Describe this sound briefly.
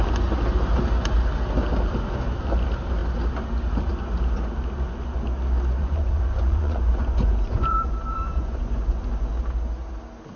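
Car driving, heard from inside the cabin.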